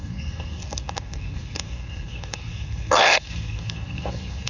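Sulphur-crested cockatoos feeding on grass: faint scattered clicks, then a little over three seconds in one short, harsh screech.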